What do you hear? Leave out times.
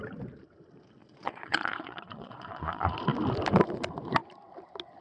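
Water sloshing and gurgling around a camera held at the sea surface, going under and coming back up.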